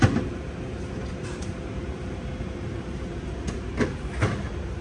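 Steady background hum of a sandwich shop, with a few sharp clicks and knocks at the start and again about four seconds in.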